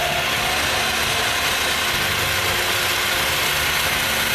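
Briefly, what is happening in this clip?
Work barge's motor running steadily as the barge moves slowly through shallow water.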